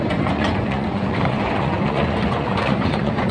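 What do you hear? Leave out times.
Amusement-park kiddie train running round its track: a steady hum with many small, irregular clicks and rattles from the cars and wheels.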